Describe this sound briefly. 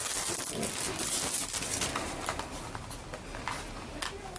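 Hands rustling and crinkling packaging.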